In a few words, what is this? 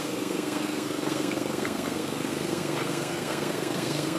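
vehicle engine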